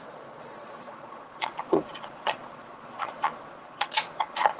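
Light clicks and taps of small metal parts being handled and fitted: the table-locking knob and bolt of a Ryobi BS904G band saw going into place under its table. The clicks are scattered irregularly, beginning a little way in.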